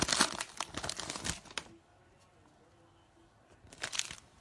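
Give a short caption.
Foil Donruss football-card packs being torn open and their wrappers crinkled, in several bursts of tearing and rustling with short quiet pauses between.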